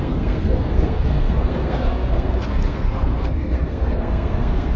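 Steady low rumble of city street ambience, with faint voices of passers-by.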